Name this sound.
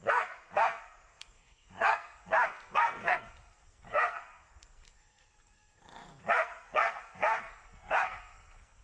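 dog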